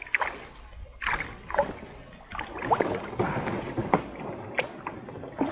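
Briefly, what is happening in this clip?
River water splashing and sloshing at the side of an inflatable boat, with a wire-mesh keepnet being handled in the water.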